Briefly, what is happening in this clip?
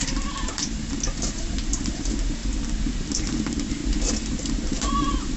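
Scattered pops and crackles from garlic and dried red chillies frying in oil in an aluminium kadai over a wood fire.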